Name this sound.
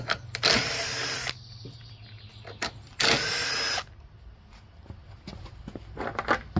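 cordless drill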